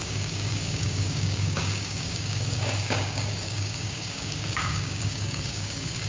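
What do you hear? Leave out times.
Sliced onions and tomato sizzling in oil in a heavy-bottomed kadai on a low flame. A slotted spoon stirs them, knocking sharply against the pan a few times.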